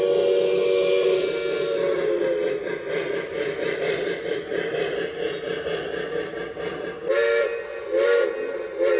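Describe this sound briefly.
Onboard sound system of a Lionel Legacy Camelback 4-6-0 O-scale model steam locomotive: the steam whistle blows two short blasts.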